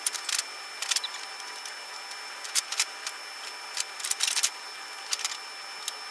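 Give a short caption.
Scattered clicks, scrapes and short creaks from the fiberglass body shell of a John Deere RX95 riding mower being worked and lifted off its frame by hand.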